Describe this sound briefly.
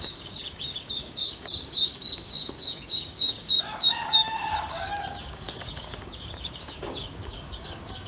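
A group of domestic ducklings peeping.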